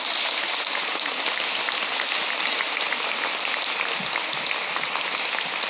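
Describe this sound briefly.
Audience applauding.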